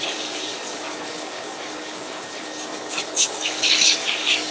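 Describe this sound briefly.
High-velocity pet force dryer blowing air through its hose and nozzle onto a wet curly dog coat: a steady rush of air over a low steady hum.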